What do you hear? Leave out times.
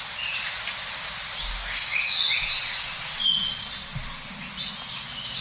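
A chorus of several wild birds: many short high chirps and whistled notes overlapping.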